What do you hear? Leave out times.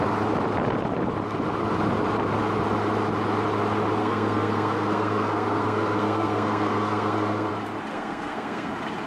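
Class 45 'Peak' diesel locomotive's Sulzer 12LDA28-B twin-bank engine running with a steady deep hum.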